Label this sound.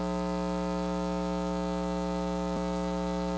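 electrical hum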